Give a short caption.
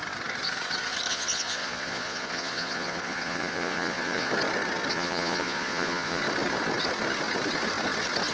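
Go-kart engine running at speed with tyres squealing through the corners on a smooth indoor track surface, heard close up from a helmet-mounted camera.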